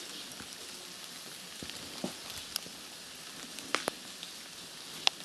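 Steady outdoor hiss with a handful of scattered, irregular light clicks and taps.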